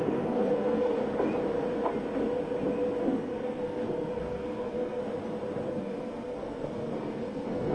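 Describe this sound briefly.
A train passing close by.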